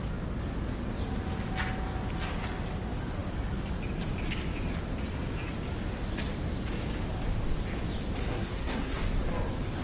Unnamed Road, New York, NY, USA - Glade Arch, Central Park
Glade Arch, Central Park.